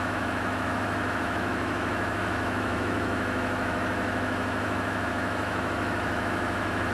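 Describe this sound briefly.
Steady drone of diesel machinery running at constant speed in a ship's engine room, with a deep hum and a few fixed tones above it.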